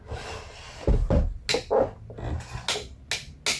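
Hands handling a plastic-bodied Lion (Janome) Indigo 14 household sewing machine on a workbench: a dull thump about half a second in, then several sharp clicks and knocks of its plastic case and parts. The machine is not running.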